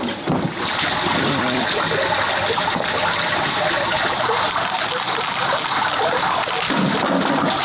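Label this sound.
water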